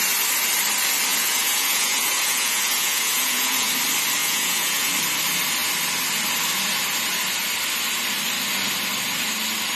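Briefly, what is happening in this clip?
Single-post car washing lift running, its drive giving a steady whirring hiss while the platform moves; the sound fades slowly.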